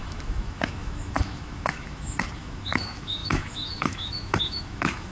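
A child's sneakers landing on asphalt in a steady series of light slaps, about two a second, as she skips from square to square.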